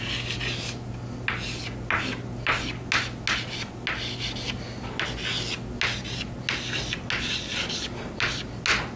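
Chalk writing on a chalkboard: soft scraping strokes broken by about a dozen sharp, irregular taps as the chalk strikes the board, loudest near the end. A low steady hum runs underneath.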